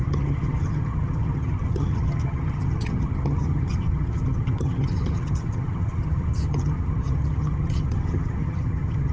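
Tennis balls being struck with rackets on outdoor hard courts: scattered sharp pops at irregular intervals over a steady low rumble.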